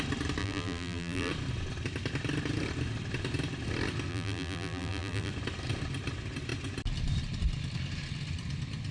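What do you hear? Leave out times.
Several dirt bike engines running in a queue.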